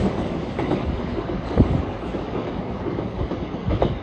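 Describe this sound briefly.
Freight train wagons rolling past close below, their wheels clattering over the rail joints in a loud, continuous rumble.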